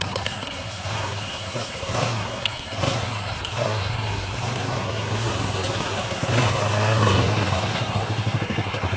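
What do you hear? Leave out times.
ATV (quad bike) engine running as the quad comes down the trail, growing steadily louder as it approaches.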